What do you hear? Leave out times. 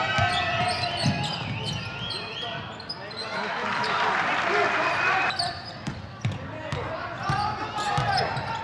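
Live basketball game sound in a sports hall: a ball bouncing on the hardwood court, mixed with voices and other court noise.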